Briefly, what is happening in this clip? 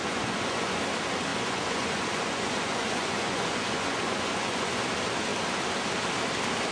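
Whitewater rapids rushing loudly through large boulders: a steady, dense wash of water.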